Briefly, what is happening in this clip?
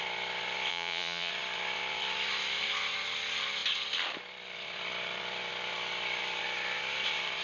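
Backpack brush cutter's engine running at cutting speed while the cutting head slashes through weeds and wet grass, its pitch wavering with the load.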